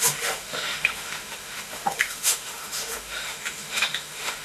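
A person biting into and chewing a slice of watermelon: faint, irregular chewing sounds with small clicks.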